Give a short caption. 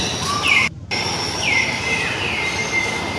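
Birds calling in the background: many short falling calls, repeated over and over and overlapping.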